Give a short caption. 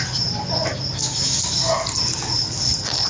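Mostly quiet: a faint steady high-pitched whine.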